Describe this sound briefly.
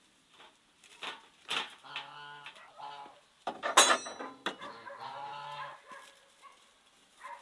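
Chickens calling.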